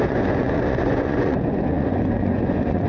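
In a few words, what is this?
motorcycle engine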